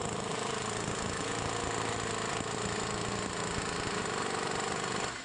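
Astro Pneumatic Onyx air palm impact wrench hammering in a rapid, steady rattle against the load of a torque dyno. It starts abruptly, runs evenly for about five seconds and dies away near the end.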